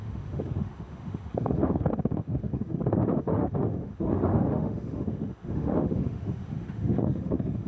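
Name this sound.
wind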